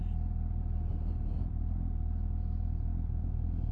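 Kawasaki Z800's inline-four engine running steadily at a low, even idle.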